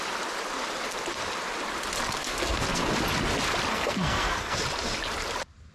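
Fast creek water rushing over rocks, a steady hiss that grows louder and rougher about halfway through, then cuts off abruptly near the end, leaving only a faint background.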